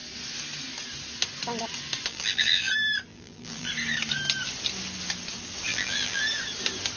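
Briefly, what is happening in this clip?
Food frying and sizzling in hot oil in a wok while a metal ladle stirs and scrapes it, with frequent clicks and taps of the ladle against the pan.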